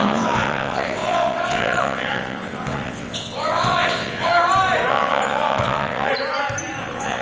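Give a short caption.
Basketball bouncing on a hardwood gym floor during play, with many voices of players and spectators talking and calling out, echoing in a large gym.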